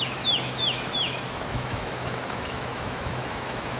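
A bird calling: four quick descending notes in about a second, then a fainter, higher run of short notes. A low steady hum continues underneath.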